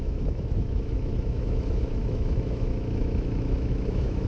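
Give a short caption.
Suzuki DR650 single-cylinder dual-sport motorcycle riding at a steady pace on a gravel road, heard as a steady low rumble of engine and ride noise.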